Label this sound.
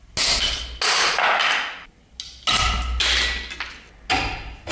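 hacksaw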